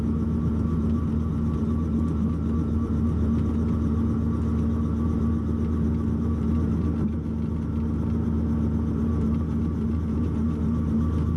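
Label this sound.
helicopter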